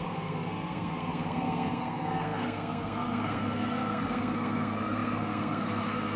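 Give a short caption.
Railway track tamping machine (sleeper packing machine) running: a loud, steady engine and hydraulic drone with a whining tone.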